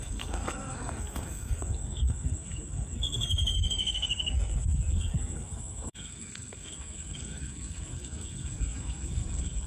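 Outdoor waterside ambience with small birds chirping and, about three and a half seconds in, a bird's rapid trill of quick repeated high notes that fall slightly in pitch. A thin, steady high whine sits underneath, with some low rumble.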